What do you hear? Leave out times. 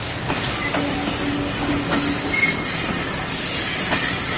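Vintage railway passenger coaches rolling slowly past over points and rail joints: a steady rumble of wheels with clicks and short squeaks and creaks from the wheels and running gear.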